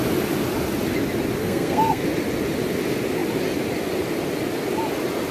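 Ocean surf breaking and washing in, a steady rush of water. Two short high cries sound over it, about two seconds in and again near the end.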